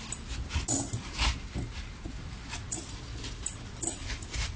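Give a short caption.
A thin metal tool scraping and picking at the DCA4 coolant additive packed hard inside a Fleetguard WF2087 coolant filter's element.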